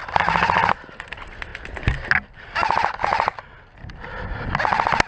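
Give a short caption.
Airsoft electric rifle firing four rapid full-auto bursts of quick clicking shots.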